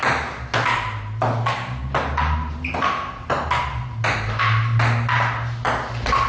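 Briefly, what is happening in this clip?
A table tennis rally.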